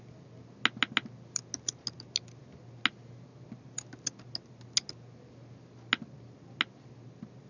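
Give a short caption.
Typing on a computer keyboard in short bursts of a few keystrokes, with single clicks between the bursts; quiet, with near silence between the clicks.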